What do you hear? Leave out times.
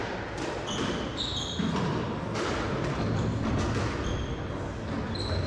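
Squash rally.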